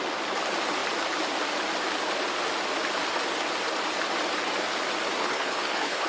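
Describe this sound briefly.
Waterfall: a steady, unbroken rush of falling water that does not change over the whole stretch.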